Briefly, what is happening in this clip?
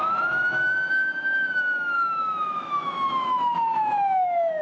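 Emergency vehicle sirens passing. First an emergency-management response truck's siren wails up and down.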